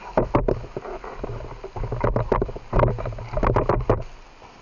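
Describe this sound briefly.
Gusty wind buffeting the camera microphone in irregular rumbling bursts with sudden knocks.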